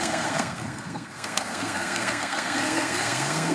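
Off-road 4x4's engine running at low revs over rough ground, rising in pitch near the end as the driver revs it up.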